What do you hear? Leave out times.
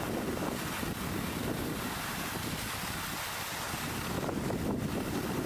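Loud wind rush buffeting the microphone of a camera skiing downhill, mixed with skis scraping over packed snow.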